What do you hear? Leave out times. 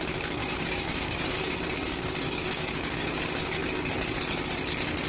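Small engine of a portable concrete mixer running steadily at a constant speed, turning the drum.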